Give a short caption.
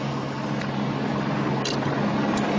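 Police helicopter flying low past a moving car, heard over the car's steady engine and road drone.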